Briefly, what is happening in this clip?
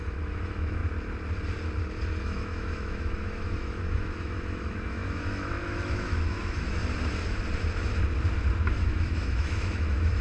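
Dirt bike engine running under way on a gravel road, its pitch rising and falling with the throttle, with heavy wind buffeting on the microphone.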